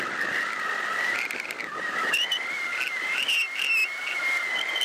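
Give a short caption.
Wind rushing over a camera on a hang glider in flight.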